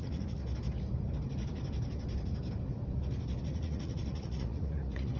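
Felt-tip marker scribbling back and forth on paper, colouring in a shape, with short pauses between stretches of strokes, over a low steady hum.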